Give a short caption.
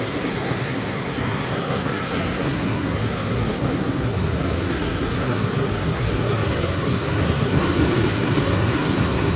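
Freight cars shoved by a hi-rail truck rolling slowly past on the track: a steady rumble of steel wheels on rail with faint ringing tones, growing gradually louder.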